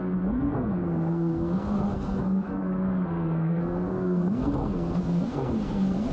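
Kawasaki STX-160 jet ski's four-cylinder four-stroke engine running under way, its revs surging and dropping sharply several times as the ski skips over choppy water. Wind and water spray rush over it in stretches.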